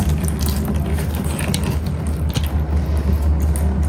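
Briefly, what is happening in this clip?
Engine oil dripping off an upturned oil pan into a pool of oil, with light scattered clicks of a tool working inside the pan, over a steady low hum.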